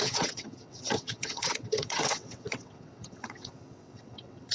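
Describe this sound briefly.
Handling noise.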